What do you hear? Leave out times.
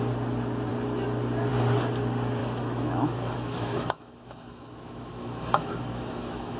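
Steady low hum of a kitchen appliance's motor running.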